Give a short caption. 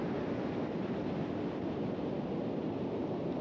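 Rough sea surf breaking on the beach, with wind on the microphone: a loud, steady rush of noise with no distinct events.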